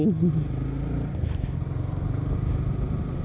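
A Yamaha sport motorcycle's engine running steadily at low speed.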